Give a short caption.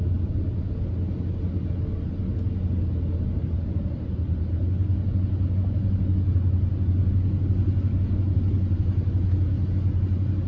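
Steady low rumble of a car driving, heard from inside its cabin, on a road awash with floodwater and rain.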